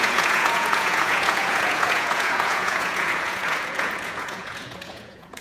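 Audience applauding, the clapping thinning and dying away over the last couple of seconds.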